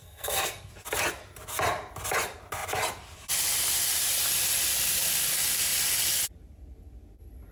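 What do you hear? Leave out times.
Kitchen knife cutting peeled potatoes on a wooden cutting board.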